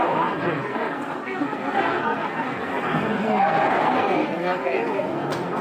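Crowd chatter: many people talking at once, with one voice rising louder a little past the middle.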